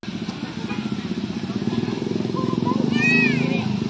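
Motorcycle engine running, a steady rapid throb that slowly grows louder, with a brief high-pitched call about three seconds in.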